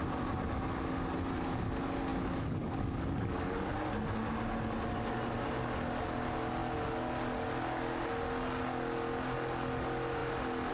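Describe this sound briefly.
Outboard engine of an RNLI rigid inflatable lifeboat running under way.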